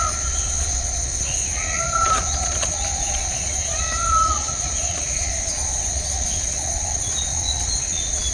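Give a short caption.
Outdoor birdsong over a steady, high insect drone.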